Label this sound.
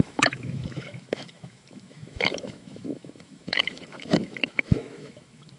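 water splashing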